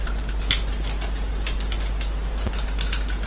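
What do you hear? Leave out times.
Computer keyboard typing: a run of irregular key clicks over a low steady hum.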